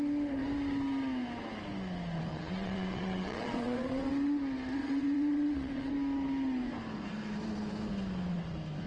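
Yamaha Banshee's 350 twin two-stroke engine on stock pipes pulling in second gear for a wheelie attempt. It revs up and holds, eases off, then revs up and holds again before easing off near the end.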